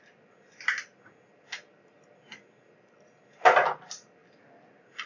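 Computer mouse clicking: a handful of separate, sharp clicks as copies are placed in a CAD program. The loudest is a pair of clicks about three and a half seconds in.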